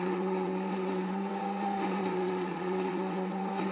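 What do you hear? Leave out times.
Electric mixer grinder running at speed, grinding onion, ginger and garlic in its steel jar into a paste: a loud, steady motor hum with a constant pitch and a rattling grind of the contents over it.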